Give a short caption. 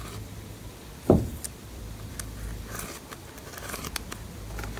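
Small plastic spatula scraping and digging pressed glitter eyeshadow out of a makeup palette pan: faint scratchy ticks and crumbling.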